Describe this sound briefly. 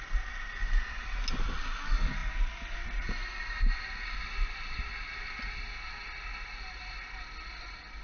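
Zipline trolley pulleys running along a steel cable. A fainter whine early on and a few sharp knocks come first.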